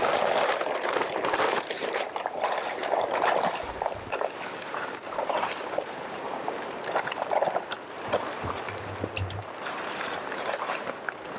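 Dry Quikrete concrete mix pouring from a bag into a post hole around a steel post: a continuous gritty hiss with many small clicks of grit and gravel.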